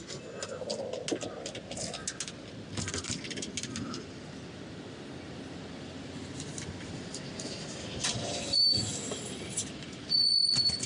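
Brakes squealing twice, each a short high-pitched squeal, the second a little longer, over traffic noise.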